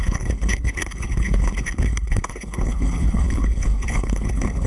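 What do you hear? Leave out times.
Wind rushing over the camera's microphone as a mountain bike descends a dirt singletrack at speed: a loud, steady low rumble. Frequent knocks and rattles come from the bike and camera jolting over the trail, with a few brief dips as the speed eases.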